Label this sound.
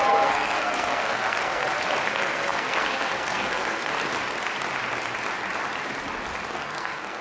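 audience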